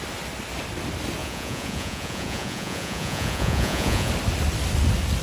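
Surf washing against a concrete breakwater, mixed with wind buffeting the microphone; the rumble grows louder about two-thirds of the way through.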